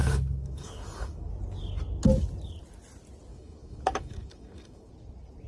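A shovel scraping and digging in dry soil, a few short strokes, then one loud sharp knock about two seconds in, and a couple of light clicks shortly after.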